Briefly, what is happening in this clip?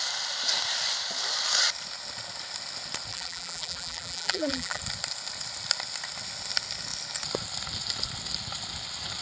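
Chicken pieces sizzling as they fry in a clay pot over a wood fire, stirred with a bamboo stick.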